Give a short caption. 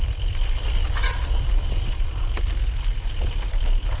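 Wind buffeting the microphone as a choppy low rumble, with a thin, steady high-pitched tone and a few brief scratchy rustles.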